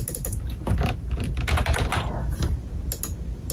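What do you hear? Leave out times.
Typing on a computer keyboard: irregular key clicks in short runs with pauses between.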